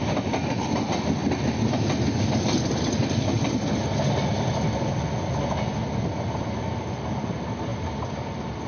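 Broad-gauge passenger coaches rolling past at speed, with a rush of wheel and rail noise and wheels clacking over rail joints. The sound eases a little toward the end as the tail of the train pulls away.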